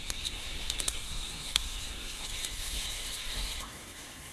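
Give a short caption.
Meat sizzling over a charcoal fire, with a steady hiss and sharp crackles and pops from the coals.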